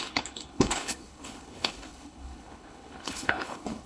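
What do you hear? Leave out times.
Board game parts being handled on a table: a plastic sheet and paper rustling and crinkling, with irregular sharp clicks and taps of small plastic pieces.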